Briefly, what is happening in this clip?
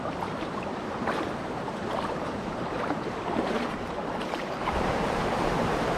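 Mountain stream rushing over rocks.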